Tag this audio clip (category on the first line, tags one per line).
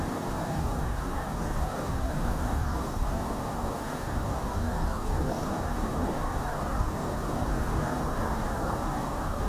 Soundscapes > Nature
alice-holt-forest
sound-installation
artistic-intervention
modified-soundscape
weather-data
field-recording
Dendrophone
nature
raspberry-pi
phenological-recording
soundscape
data-to-sound
natural-soundscape